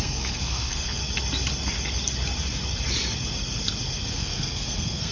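Crickets chirping faintly over a steady low background rumble, with a few faint clicks.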